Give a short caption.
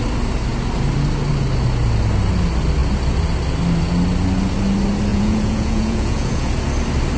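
Mercedes-Benz OH-1626 coach's rear-mounted diesel engine running in a fuel-station queue, a steady low rumble.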